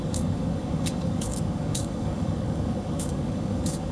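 Small steel screws and washers clicking against each other as lock washers and flat washers are threaded onto M5 hex-head screws by hand, about eight light clicks. A steady low hum runs underneath.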